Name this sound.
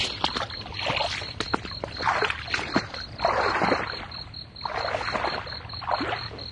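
footsteps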